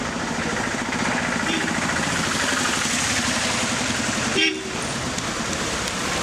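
Street traffic: motor vehicle engines running close by with a steady hum, broken off briefly by a short drop about four and a half seconds in.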